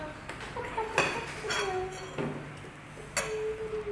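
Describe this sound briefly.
Metal cutlery clinking against plates and a glass bowl as food is served and picked at: a series of sharp clinks.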